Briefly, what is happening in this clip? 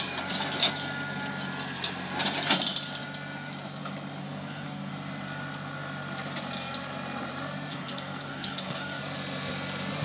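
New Holland TC330 compact tractor's diesel engine running steadily under load while dragging a heavy log on chains, with scattered knocks and wood cracks.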